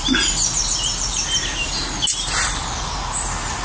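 Small songbird trilling, a high run of rapid repeated notes, against quiet woodland background. A little past halfway comes a single sharp click as a wire camping grill is handled.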